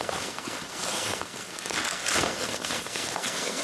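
Rustling and crinkling of a Level 6 Odin drysuit's waterproof nylon leg as it is handled and pulled down over the built-in sock at the ankle, with a louder scuff a little after two seconds in.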